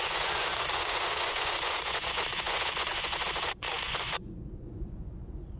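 Scanner radio hissing with crackly static as its squelch opens, with a momentary dropout, then cutting off suddenly about four seconds in.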